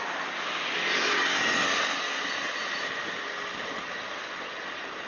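A car passing close by, rising to its loudest about one and a half seconds in and then fading away, over steady street background noise.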